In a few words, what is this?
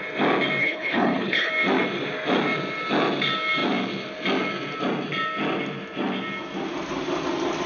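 model train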